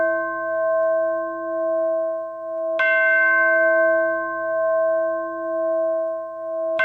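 A bell struck at a slow, even pace, about every four seconds, each stroke ringing on with a slow wavering throb until the next.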